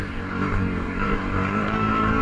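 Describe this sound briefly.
Dirt bike engines revving up and down as the bikes ride a dirt track.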